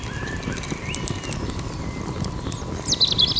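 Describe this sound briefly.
Small songbirds chirping and singing over the low crackle of an open wood campfire.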